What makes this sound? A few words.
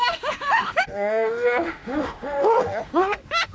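people laughing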